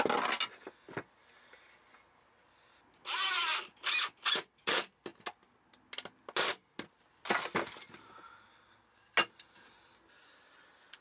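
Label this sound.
cordless drill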